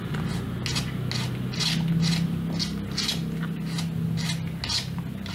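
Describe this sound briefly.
Cat eating and licking food off a small metal plate.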